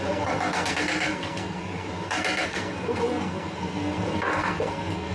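Rapid clatter of cutlery scraping and tapping on a plate, two quick runs of clicks with a single clink a little later, over a steady low hum.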